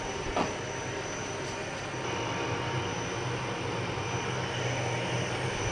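CNC milling machine running: a steady mechanical hum and hiss with a faint high whine, with a short knock about half a second in.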